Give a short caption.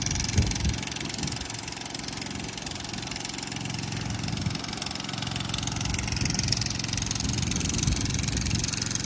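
Diesel engine of a hydraulic excavator running steadily at idle.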